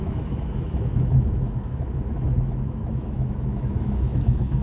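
Road noise inside a car moving at freeway speed: a steady low rumble that fills the cabin.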